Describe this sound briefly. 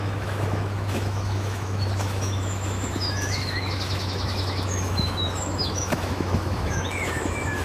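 Small wild birds singing in short, high chirping phrases.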